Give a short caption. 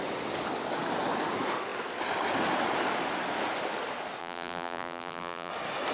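Surf on a steep sandy beach: waves breaking and washing up the sand in a steady wash that swells and eases with each wave.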